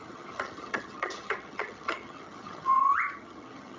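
A person snaps their fingers six times in quick succession, about three snaps a second, then gives one short whistle that rises in pitch. The whistle is the loudest sound.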